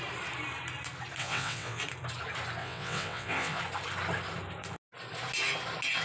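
A metal spoon scraping and tapping on an iron tawa, stirring green chillies and garlic cloves as they dry-roast, over a low steady background noise. After a brief gap about four and a half seconds in, the spoon strikes come louder and more often.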